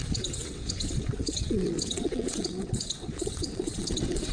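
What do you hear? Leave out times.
A feeding flock of rock pigeons cooing over and over, with steady high-pitched chirping from other birds and occasional wing flutters.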